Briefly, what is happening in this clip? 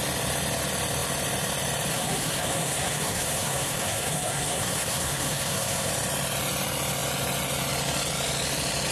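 Pressure-washer rotary surface cleaner spinning over concrete, high-pressure water hissing under its hood as it strips dirt and mould, over the steady running of the pressure washer's engine. The hiss shifts in tone now and then as the cleaner is moved.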